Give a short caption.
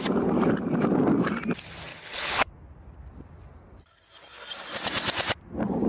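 Plastic bottles and containers being crushed.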